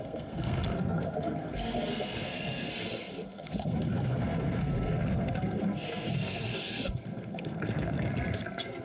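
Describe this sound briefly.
Scuba diver breathing through a regulator underwater.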